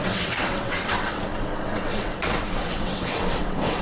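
Rummaging: a series of short knocks and clatters of objects being moved about, the loudest about halfway through.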